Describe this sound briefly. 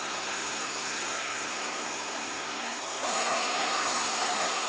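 Canadair CRJ-200 regional jet's General Electric CF34 turbofans running on the ground.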